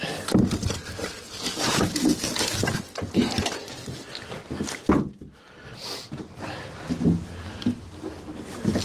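Split firewood logs knocking and clattering against one another as they are handled and stacked, with irregular wooden clunks; a sharp knock about four and a half seconds in is the loudest.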